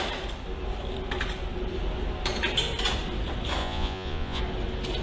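A steady low rumble with a constant hum underneath, broken by a handful of sharp metallic clinks and knocks. The loudest clink comes about a third of half a second in, and a cluster follows around the middle.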